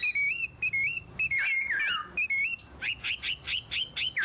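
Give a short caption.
Chinese hwamei and black-throated laughingthrush singing: a near-continuous run of loud, varied whistled phrases, with rising and falling slurs and fast runs of repeated notes.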